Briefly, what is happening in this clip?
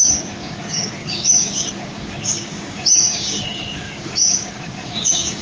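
Birds chirping.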